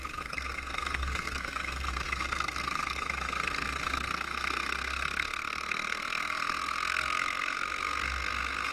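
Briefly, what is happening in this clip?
Racing kart's small engine running at speed, heard from onboard with a heavy low rumble.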